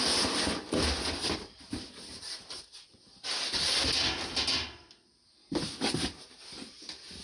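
Rustling and crinkling of packing paper and cardboard boxes being pushed and moved aside, with a few thumps of boxes knocking together. The sound cuts out completely for about half a second a little past the middle.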